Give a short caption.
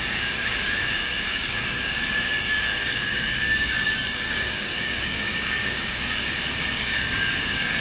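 Hydraulic power unit of a 160-ton scrap metal baler running: the electric motor and pump give a steady high whine over a hiss.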